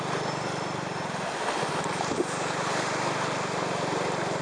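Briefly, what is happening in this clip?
Car driving slowly through floodwater, heard from inside the car: a steady engine hum under the continuous swish and splash of water churned up by the tyres.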